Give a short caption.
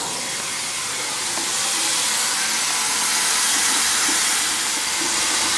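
Water rushing from a sink tap into the basin.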